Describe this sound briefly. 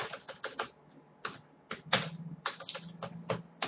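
Typing on a computer keyboard: irregular runs of quick keystrokes broken by short pauses.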